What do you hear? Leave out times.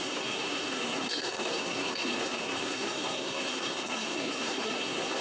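Metal lathe running steadily while a drill bit in the tailstock chuck cuts into a spinning metal pulley, roughing out metal before the hole is bored.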